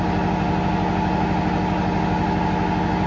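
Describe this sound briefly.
Steady drone of an engine running in a boat's engine room, holding one even tone.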